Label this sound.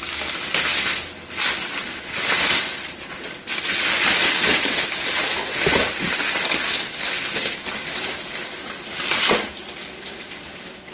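plastic wrap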